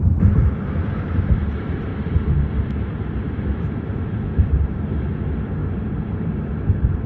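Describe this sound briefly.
Car travelling at highway speed: steady tyre and wind noise.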